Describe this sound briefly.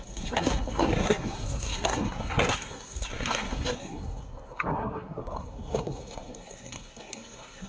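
Canoe moving on a lake in hard rain, with irregular splashes and drips from the paddling and rain falling on the water.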